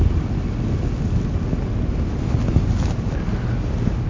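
Steady low rumble of room noise, with faint scratching strokes of a marker drawing on a whiteboard.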